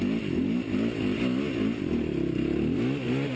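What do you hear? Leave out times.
Dirt bike engine revving hard under load on a steep climb, its pitch rising and falling again and again as the throttle is worked.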